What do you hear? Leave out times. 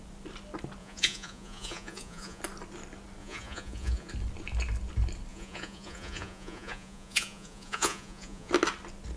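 Close-miked chewing of crinkle-cut chips, with irregular soft crunches and sharp wet mouth clicks.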